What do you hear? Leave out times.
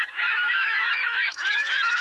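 A flock of geese honking.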